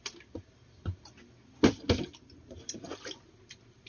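Partly filled plastic water bottle tossed and knocking down on a hard floor, its water sloshing: a string of sharp knocks, the loudest two in quick succession about one and a half seconds in.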